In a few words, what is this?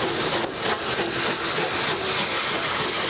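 steam locomotive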